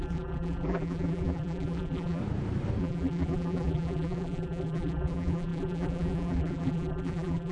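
Wind buffeting the microphone over the steady rumble of the icebreaker Aurora under way, with water churning through broken drift ice along the hull and wake.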